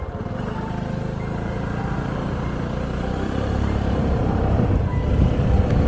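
A motor vehicle's engine running on the move, a low steady hum that grows louder over the last couple of seconds. A single sharp click near the very end.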